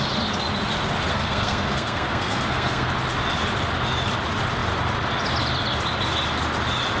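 Steady rainfall pattering on tree leaves and garden plants, a dense, even hiss with no let-up.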